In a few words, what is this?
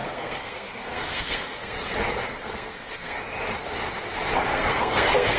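electric train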